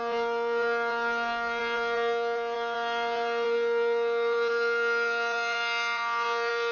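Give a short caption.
ACA P-50 rotating outdoor warning siren sounding a steady alert tone at full speed during a test. It grows louder and brighter as the horn swings toward the listener and eases off as it turns away.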